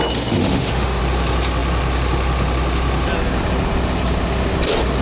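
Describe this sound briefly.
Truck engine idling steadily under a constant low hum, with a few sharp knocks from cartons being handled.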